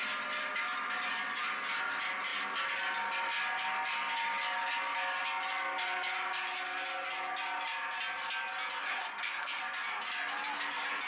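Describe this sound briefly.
Many large Swiss cowbells clanging together, worn by a herd of cows walking past, so that their ringing tones overlap into a continuous jangle.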